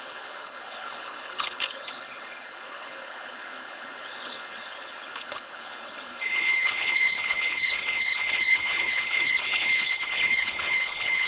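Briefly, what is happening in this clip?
DeWalt trim router spindle on a CNC machine V-carving a pine board: a loud, steady high-pitched whine with small wobbles as the bit cuts.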